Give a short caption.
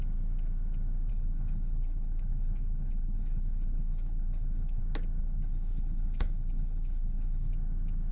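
Nissan NV200 van's 1.5 dCi four-cylinder diesel engine and road noise while driving, a steady low rumble at even speed with no revving.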